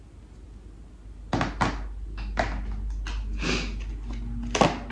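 A deck of tarot cards being handled and shuffled in the hands over a table: a string of sharp taps and knocks starting about one and a half seconds in, with a brief rustle of cards near the middle.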